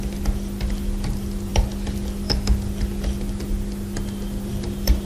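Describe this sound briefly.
Computer keyboard typing: faint, irregular key clicks over a steady low hum.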